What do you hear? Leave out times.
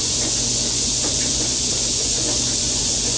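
Steady high hiss of background noise with a low hum underneath, and a few faint light taps as cut soap bars are handled.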